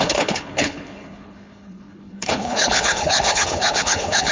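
A few sharp clicks, then about two and a half seconds in the starter motor cranks a wheel loader's diesel engine with an even rhythmic beat of compression strokes, during a compression test. The test shows only about 10 bar: the engine is worn out.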